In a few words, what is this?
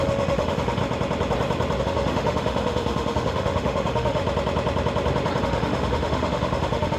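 hydraulic breaker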